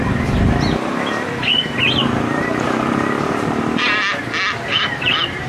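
Silvery-cheeked hornbill giving four loud, harsh calls in quick succession about three and a half seconds in, with small birds chirping faintly before them.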